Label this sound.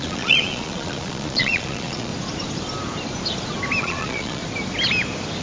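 birds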